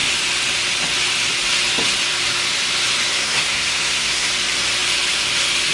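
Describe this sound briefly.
Cubed steak sizzling steadily in a little oil in a nonstick skillet while a spatula stirs it, with a couple of light knocks of the spatula against the pan.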